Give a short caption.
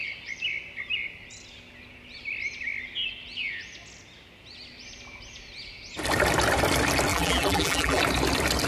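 Birds chirping in quick, repeated trills throughout.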